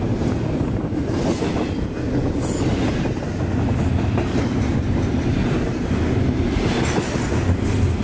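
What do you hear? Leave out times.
CSX double-stack intermodal freight train rolling past at close range over a steel girder bridge: a steady, loud rumble of the well cars with the wheels clattering over the rail joints.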